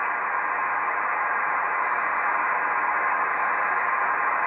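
Steady hiss and static from a President Madison CB radio's speaker on an open channel with no station transmitting, cut narrow to a telephone-like band by the receiver's filter.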